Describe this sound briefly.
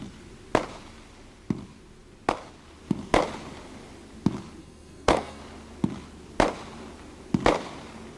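A 500-gram, 18-shot aerial fireworks cake firing.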